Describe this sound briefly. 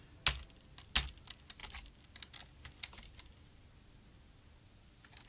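Computer keyboard being typed on in short runs of keystrokes.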